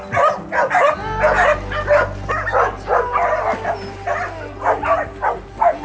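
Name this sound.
dog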